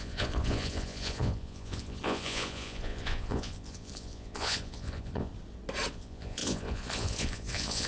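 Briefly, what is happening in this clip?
Plastic shrink wrap being torn and crinkled off a sealed trading card box, a faint irregular crackling with a few sharper clicks.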